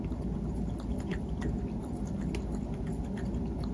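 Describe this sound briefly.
Cat lapping water from a cup.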